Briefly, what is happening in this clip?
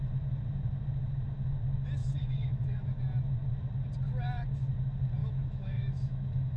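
Steady low drone of a car's engine and tyres heard from inside the cabin while driving along a highway.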